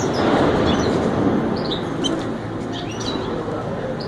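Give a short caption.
Red canaries giving short, high chirping calls, scattered through, over a steady low hum. A rustling noise.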